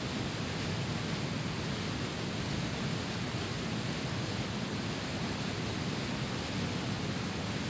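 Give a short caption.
Whitewater rapids pouring over rock ledges: a steady, deep, unbroken rush of water.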